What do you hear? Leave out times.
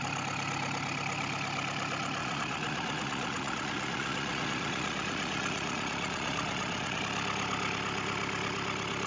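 Kubota V2203 DI four-cylinder diesel engine running on a test stand.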